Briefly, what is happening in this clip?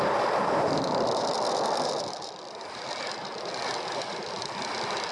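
Passenger train passing at close range over a steel railway bridge.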